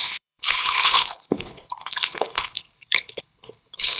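Carbonated soda fizzing as it is poured into a hollowed watermelon, cut off after a moment. Then crunchy bites and chewing of food close to the microphone, a few separate crisp snaps, with a denser crackling crunch starting near the end.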